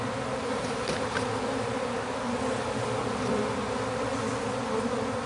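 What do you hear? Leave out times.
A honey bee swarm buzzing: the steady, dense hum of many bees flying around the cluster, with a few faint knocks and rustles.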